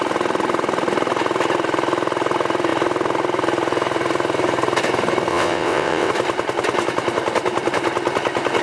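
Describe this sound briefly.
Engine of a rail section car (speeder) running steadily with a rapid pulsing beat as it travels along the track.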